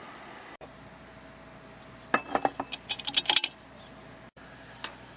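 A quick run of metallic clinks and clatter from cooking utensils knocking against camp cookware, lasting about a second midway, with one more small clink near the end.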